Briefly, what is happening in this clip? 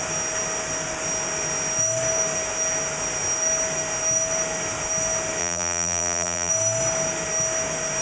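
Bagless cylinder vacuum cleaner running steadily, with a whine that wavers slightly in pitch as the hose nozzle is drawn through a dog's coat to suck up loose hair.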